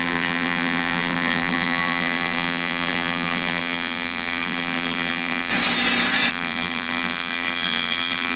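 N scale model diesel locomotive's DCC sound decoder playing a steady diesel engine drone through its small speaker as the train runs, with a hiss that grows louder from about halfway through.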